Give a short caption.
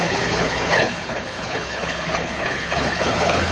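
Large diesel crawler bulldozer running under load as it pushes into a brick wall, with rubble and masonry breaking and falling.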